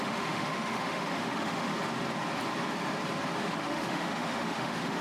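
Steady, even background noise of ventilation, with no distinct knife strokes standing out.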